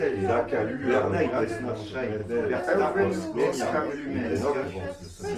Speech > Conversation / Crowd
Mumbo Jumbo bus 2
A series of me recording multiple takes in a medium sized bedroom to fake a crowd. Clapping/talking and more original applause types, at different positions in the room. Here trying to fake a crowd, with near 10 takes of me saying nonsense noise. It's a little hard and cringe to make different characters but hey I tried. Recorded with a Rode NT5 XY pair (next to the wall) and a Tascam FR-AV2. You will find most of the takes in the pack.
crowd, FR-AV2, indoor, mixed, mumbling, noise, NT5, processed, Rode, solo-crowd, Tascam, XY